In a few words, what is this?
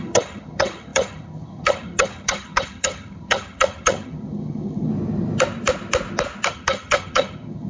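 pulley fitting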